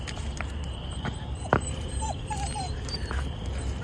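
A chorus of frogs calling without a break, heard as a steady high trill, over a low steady rumble. A single sharp click comes a little under two seconds in, and a few brief higher squeaks follow.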